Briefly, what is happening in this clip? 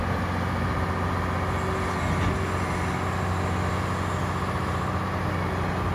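Komatsu WA500-1 wheel loader's six-cylinder diesel engine running steadily as the heavy loader drives and turns.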